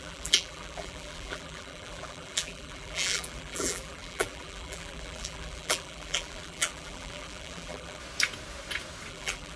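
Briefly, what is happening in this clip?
A person eating close to the microphone: chewing dumplings and skewered food.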